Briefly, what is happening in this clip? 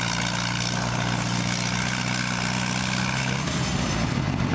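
Antique tractor engine running steadily under load as it pulls a weight-transfer sled, its pitch drifting slowly upward.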